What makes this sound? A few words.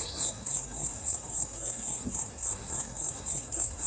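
insect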